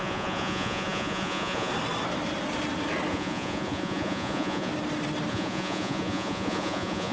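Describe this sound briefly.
Car ferry's engines and deck machinery running as it docks: a loud, steady mechanical drone with a constant hum.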